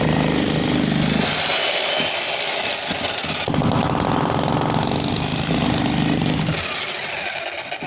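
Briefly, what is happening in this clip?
Corded electric demolition hammer chiselling into a concrete slab, hammering continuously.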